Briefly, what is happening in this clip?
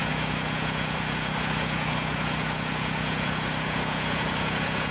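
Tractor-driven paddy thresher running steadily.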